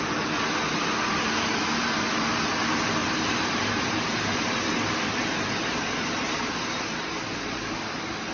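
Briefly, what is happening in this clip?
Alstom NS-16 rubber-tyred metro train passing through a station without stopping.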